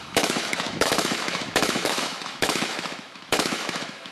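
Gunshots on an outdoor firing range: about five sharp shots spaced roughly a second apart, each followed by an echoing tail.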